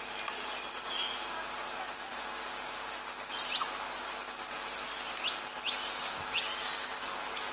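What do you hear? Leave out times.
Insects calling: a steady high-pitched buzz.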